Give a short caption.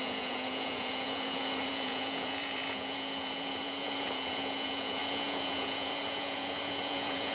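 Ninja Ultra Prep food processor's power-pod motor running steadily, its blades churning a thick mix of butter, sugar and egg.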